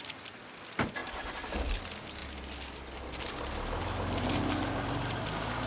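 A car door shuts about half a second in, then the car's engine starts and runs with a steady low rumble that grows louder as the car pulls away.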